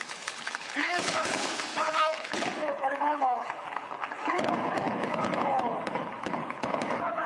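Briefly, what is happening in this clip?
Firecrackers going off over a crowd.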